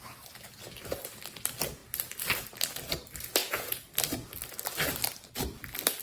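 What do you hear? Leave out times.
Thick slime being stretched and pressed by hand, giving quick sticky crackles and pops.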